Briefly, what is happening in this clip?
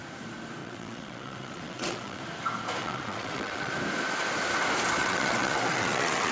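JR West rapid-service electric train passing through the station at speed without stopping.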